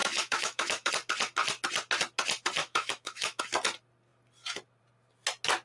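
A deck of tarot cards shuffled by hand: a fast, even run of card slaps, about six a second, that stops about three and a half seconds in. Two single card snaps follow near the end.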